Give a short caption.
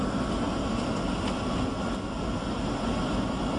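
Steady cabin noise of a Boeing 757-300 airliner on approach, heard from a front window seat: an even rush of jet engine and airflow noise with a faint steady high whine.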